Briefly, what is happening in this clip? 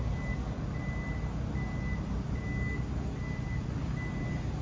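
Toyota Alphard's power tailgate warning buzzer giving a high, repeated beep over a steady low hum.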